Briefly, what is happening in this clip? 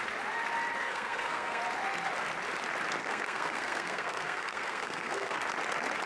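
Large audience in an auditorium applauding without a break: dense, continuous clapping with scattered voices.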